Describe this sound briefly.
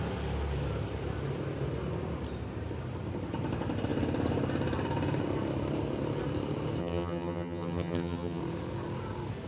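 Street traffic.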